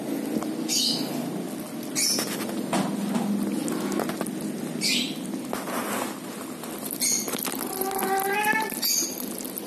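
Kittens eating boiled chicken from a plastic dish: soft wet chewing, lapping and lip-smacking, with scattered short clicks every second or two. A short pitched note sounds near eight seconds in.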